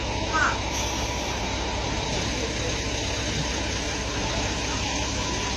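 B-double truck's diesel engine running steadily at low revs while it manoeuvres, with a brief high squeak about half a second in.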